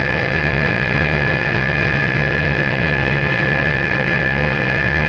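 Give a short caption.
500 L vacuum homogenizer emulsifier mixer running: a steady motor hum with a constant high whine as the agitator turns the batch.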